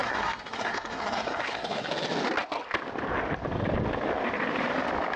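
Skateboard wheels rolling over paving stones toward the ground, a rough grinding noise with many clicks over the joints and a sharp crack about three seconds in; the rumble grows as the board nears and passes close by.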